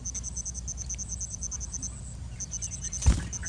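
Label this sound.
insect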